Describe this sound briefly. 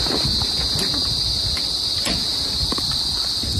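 Steady, high-pitched drone of insects in the forest.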